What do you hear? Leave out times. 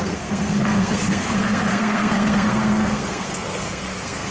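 Kobelco SK200 excavator's diesel engine running steadily, swelling under hydraulic load as the arm and bucket work. Rocks knock and scrape against the bucket.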